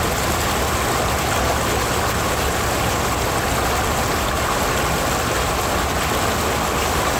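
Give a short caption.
Shallow river water pouring over a low rock ledge into a small riffle, a steady, unbroken rush.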